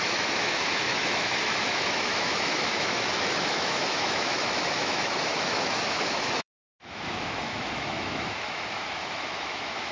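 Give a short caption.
Floodwater cascading over a stepped concrete dam spillway and churning in the pool below: a steady rush of falling water.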